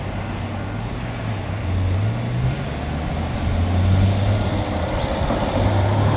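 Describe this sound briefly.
Queensland Rail electric multiple-unit passenger train approaching, its running noise growing steadily louder, with a low hum that shifts up and down in pitch.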